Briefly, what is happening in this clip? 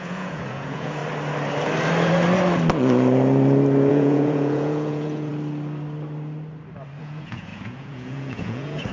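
Rally cars passing at speed in a series of separate clips: engines rev hard, rising and falling in pitch through gear changes, and one car's sound builds steadily as it approaches.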